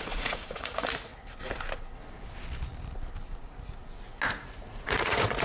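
Stiff plastic flour bag crinkling as it is handled, then a quieter pause, a sharp tap of a plastic measuring cup against a glass bowl, and more crackly rustling and scraping near the end.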